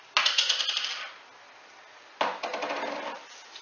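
Two bursts of rapid, clattering rattle, each about a second long: one about a third of a second in, the other about two and a half seconds in.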